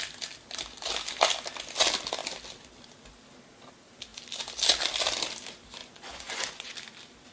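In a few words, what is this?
card pack wrapper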